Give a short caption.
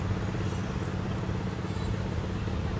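A steady low mechanical hum with several held low tones over a rumbling background, and faint distant voices.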